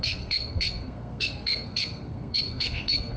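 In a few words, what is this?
whistle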